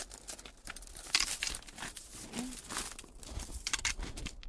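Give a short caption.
Footsteps crunching on a dirt trail, an irregular run of sharp crunches.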